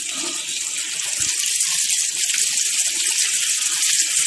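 Melted butter sizzling in a hot pan: a steady hiss full of small crackles, growing a little louder.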